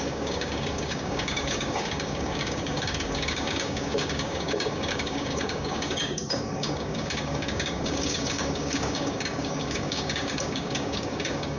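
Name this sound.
lathe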